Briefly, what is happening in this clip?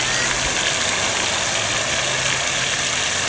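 Fountain jets spraying and falling back into the water: a steady hiss, with a low hum underneath that comes and goes.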